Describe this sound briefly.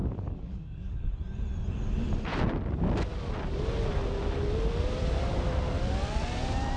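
Racing quadcopter's Emax 2306 2400KV brushless motors spinning APC 5x4x3 props, a high whine that rises and falls with the throttle.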